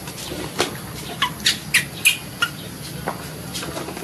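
Baby monkey squeaking: a quick run of short, high, sharp squeaks between about one and three seconds in, while it is being towel-dried.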